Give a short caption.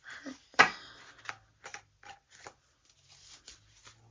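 Plastic photo-sleeve pages and a card being handled and flipped over a ring planner: faint scattered clicks and soft rustles.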